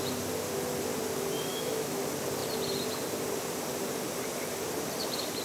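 Outdoor ambience: a steady rush from a nearby stream, with short high bird chirps every second or two and a faint low hum of steady tones underneath.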